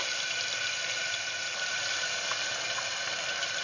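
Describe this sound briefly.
Wet onion-garlic paste sizzling in hot mustard oil in a steel pressure cooker, a steady loud hiss as it fries, stirred with a spoon.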